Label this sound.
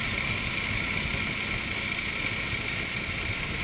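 motorcycle engine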